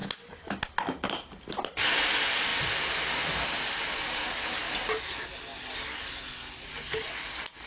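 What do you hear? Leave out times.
Clicks and knocks of a glass food container's plastic lid being snapped shut.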